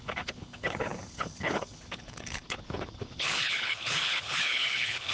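Makita angle grinder's cut-off wheel cutting through square steel tube, starting about three seconds in with a loud, steady grinding hiss. Before it, scattered clicks and knocks of the grinder and steel being handled.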